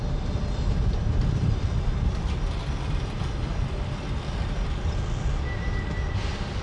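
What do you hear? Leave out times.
Passenger train coaches rolling slowly out of the station on the next track, their wheels making a steady low rumble on the rails.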